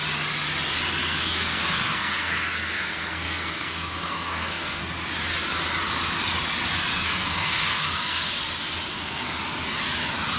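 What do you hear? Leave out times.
Aerosol spray-paint can hissing as it sprays black outline lines onto a wall, with only small shifts in the hiss.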